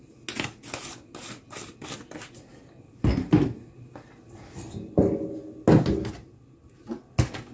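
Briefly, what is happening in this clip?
Irregular clicks, rattles and knocks of kitchen handling as a stainless steel mixing bowl of flour is moved and set down on a stone counter.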